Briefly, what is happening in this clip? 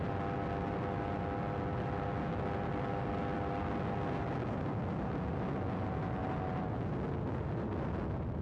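Motorcycle running at a steady cruising speed under a loud, even rush of road and wind noise.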